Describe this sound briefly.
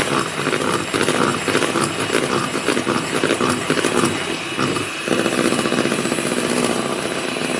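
A few light knocks and clinks.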